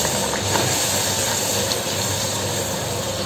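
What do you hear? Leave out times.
Hot oil sizzling steadily in a kadai as a club kachori deep-fries, pressed under the oil with a slotted spoon so that it puffs up, with a few faint crackles.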